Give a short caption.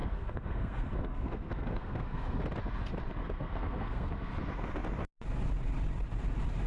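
Steady road and wind noise of a Kia Seltos cruising at highway speed, heard from the cabin.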